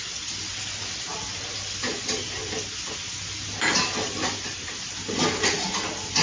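Knife and fork scraping and clinking on ceramic serving dishes as cooked fish is portioned and laid on a plate, with one sharp clink about halfway through and more clatter near the end, over a faint steady hiss.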